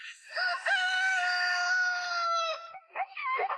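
A rooster crowing: one long held call of about two seconds that falls slightly in pitch at its end. Short, clipped cluck-like calls come before it and repeat in a rhythm after it.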